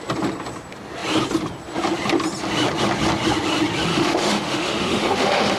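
Electric drive and gears of a LAEGENDARY Rango RC rock crawler pulling it up a plastic toy slide, a steady hum that starts about half a second in. Knocks and scraping come from the truck against the plastic as it climbs.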